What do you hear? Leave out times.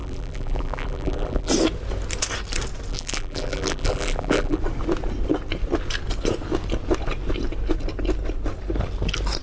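Close-miked hand-peeling of a large marinated prawn: its wet shell cracks and crackles in a dense run of clicks.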